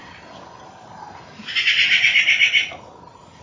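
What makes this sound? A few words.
animal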